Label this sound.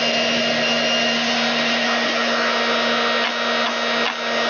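hum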